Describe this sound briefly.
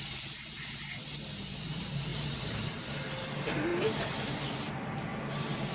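An aerosol cleaner hisses from a spray can onto a dirty mass air flow sensor in three bursts.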